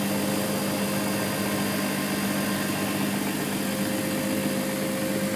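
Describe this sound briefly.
Walk-behind encapsulation carpet-cleaning machine running on carpet, a steady motor hum under a constant hiss.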